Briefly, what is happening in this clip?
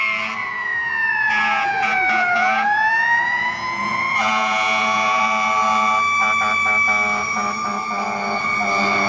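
Fire truck siren wailing.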